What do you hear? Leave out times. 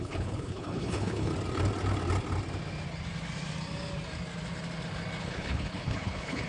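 Farm tractor's diesel engine running under load, heard from the driver's seat with a strong low hum, as the gears are worked and the tractor drives.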